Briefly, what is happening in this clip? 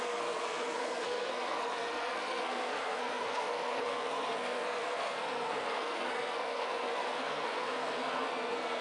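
Electric intercity passenger trains running along the station platforms: a steady, loud rolling noise of wheels on rail with a steady hum beneath it.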